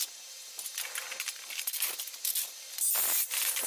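Cut strips of thin sheet aluminum being tossed and shuffled on a plywood board: a few sharp metallic clinks at the start, scattered light clatter, then a louder scraping, rattling stretch of metal on metal and wood about two and a half seconds in.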